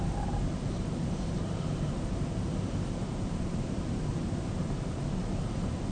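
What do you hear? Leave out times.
Steady low rumbling background noise: room tone with no distinct events.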